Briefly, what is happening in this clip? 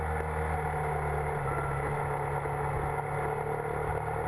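Motorcycle engine running under way, its pitch rising and falling with the throttle and dipping briefly a few times, with steady road and wind noise.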